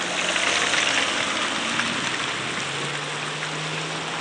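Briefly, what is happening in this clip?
Cars pulling away across a wet road, their tyres hissing on the wet asphalt.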